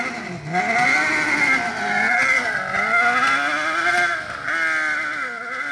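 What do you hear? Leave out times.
600cc kart cross engine being revved up and down as the kart is driven hard, its pitch rising and falling over and over with throttle and gear changes.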